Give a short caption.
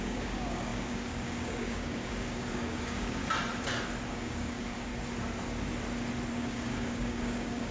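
Probat G75 75 kg drum coffee roaster running through the green coffee intake stage: a steady mechanical hum with a constant low tone.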